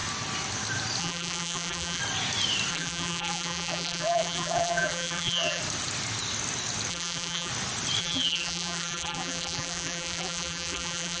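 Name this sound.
dove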